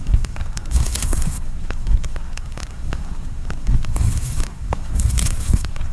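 Old-film soundtrack noise: a steady low hum with crackle and many scattered pops, and three short bursts of hiss about a half, three and a half and four and a half seconds in.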